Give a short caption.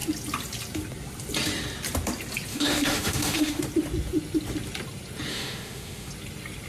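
Kitchen faucet running steadily into a bowl of water in a sink, broken by bursts of splashing as a Timneh grey parrot bathes in the bowl.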